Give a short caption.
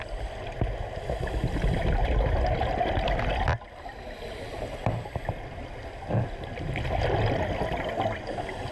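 Scuba breathing heard underwater.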